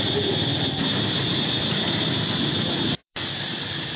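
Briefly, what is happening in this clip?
Steady high-pitched chorus of insects.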